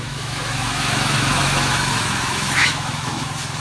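A motor vehicle's engine running, growing louder about a second in and easing off again, with a brief higher-pitched sound near the three-second mark.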